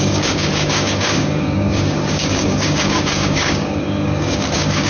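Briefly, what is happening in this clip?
Small kitchen knife finely slicing a bundle of spinach leaves on a wooden cutting board: a long run of quick, irregular cuts, each a soft crunch and tap of the blade on the board, a few landing harder.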